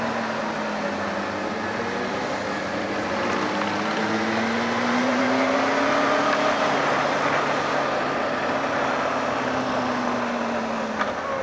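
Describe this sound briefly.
Honda CB600F Hornet's inline-four engine heard from the rider's position under way, its pitch rising and falling with throttle and gear changes over a steady rush of wind noise.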